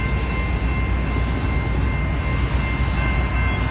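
Distant Norfolk Southern freight train approaching a grade crossing: a low, steady rumble, with the crossing bells ringing steadily over it.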